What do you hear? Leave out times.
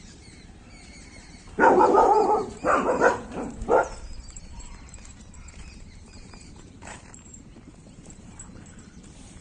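Birds chirping in quick, evenly repeated trills, with a few sharp clicks.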